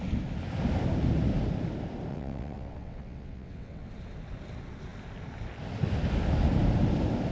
Pebble beach remnant Deoksan
Returning to this remnant pebble beach one year on...there is increased military security along the coast in this area...access is restricted...